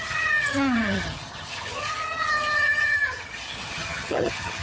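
Ragdoll cat meowing in protest while being bathed: two long, drawn-out cries, the first sliding steeply down in pitch, the second held level and then dropping at the end. A couple of short, lower sounds follow near the end.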